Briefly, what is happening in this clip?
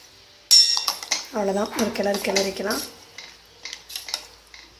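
Steel ladle striking and clinking against a stainless steel cooking pot as the sambar is stirred.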